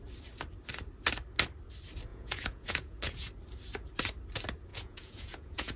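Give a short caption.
Tarot cards being handled and turned over.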